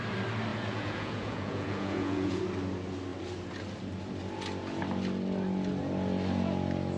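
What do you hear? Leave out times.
Motor vehicles running on the road, an engine passing with its pitch shifting up and down.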